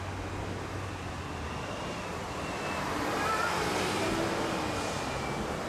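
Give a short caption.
Street traffic.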